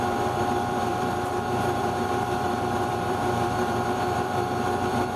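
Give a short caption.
Contractor's table saw with a half-inch dado blade running and cutting box-joint notches in wood, a steady machine hum with an even whine. It drops abruptly quieter a few times.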